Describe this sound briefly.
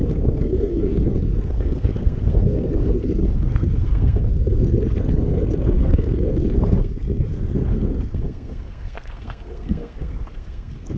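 Kayak paddle strokes and water splashing under heavy wind rumble on the kayak-mounted camera's microphone.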